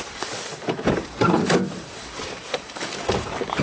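Knocks, rustling and clicks of someone climbing into a car's cabin, with one sharp, loud click a little under two seconds in.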